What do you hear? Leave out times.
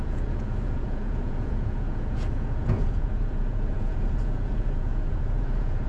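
Toyota Tacoma pickup crawling slowly along a rough dirt trail, heard from inside the cab: a steady low rumble of engine and tyres, with a few short knocks and clunks.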